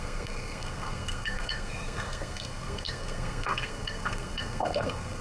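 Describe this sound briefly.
Ghee melting in a hot pan.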